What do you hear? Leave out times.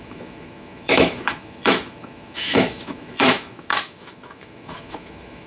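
Irregular sharp clicks, snaps and taps as small laser-cut pieces are pushed out of laser-cut plates by hand and the parts are set down on a wooden workbench.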